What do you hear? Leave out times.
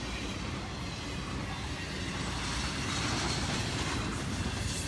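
Intermodal freight train's cars rolling past at close range: a steady rumble of steel wheels on the rail, with clacking as the wheels cross rail joints.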